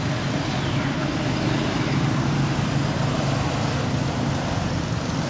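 Steady motor traffic noise with a low engine drone, and a few faint high falling squeaks about a half and one and a half seconds in.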